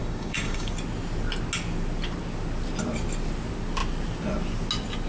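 Forks clicking and scraping against plates as two people eat, about five short sharp clinks spread across the few seconds, the first the loudest, over a low steady hum.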